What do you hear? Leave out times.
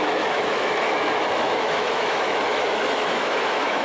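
Passenger train hauled by a Polish EP07 electric locomotive passing through a station.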